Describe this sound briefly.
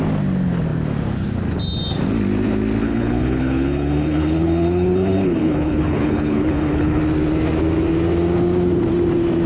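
Bajaj Pulsar NS200's single-cylinder engine through its stock exhaust, pulling at city cruising speed with the revs rising and falling on the throttle.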